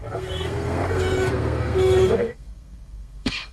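A motor vehicle's engine running for about two seconds with people's voices over it, stopping abruptly, then one short sharp sound near the end.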